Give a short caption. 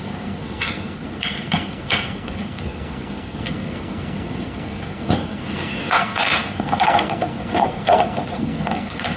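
Light, scattered clicks and taps of small screws and an Allen key against a resin tank's metal FEP-film clamping frame as the screws are set in and turned.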